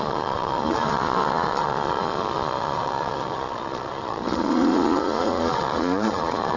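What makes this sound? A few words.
dirt bike engine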